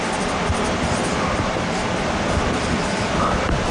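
Dry-erase marker writing on a whiteboard: faint, scratchy strokes, with one sharp tick of the marker near the end.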